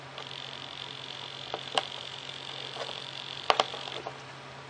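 Small plastic clicks and taps of a clevis and control rod being fitted onto a servo arm by hand: one click about two seconds in and a sharp double click a little later, over a faint steady high hiss.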